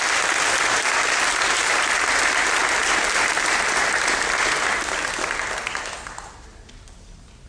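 Congregation applauding, dying away about six seconds in.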